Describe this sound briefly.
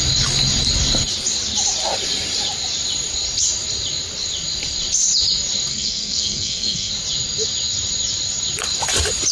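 Steady high-pitched insect chorus of the forest, running throughout.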